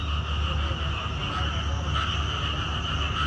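Frogs croaking in a chorus over the steady low rumble of a diesel train's engine running.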